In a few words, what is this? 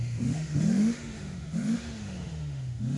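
car engine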